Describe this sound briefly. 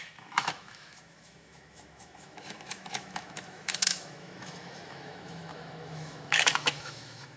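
Scattered light clicks and taps of a screwdriver and small screws handled against a laptop's plastic bottom case during screw removal.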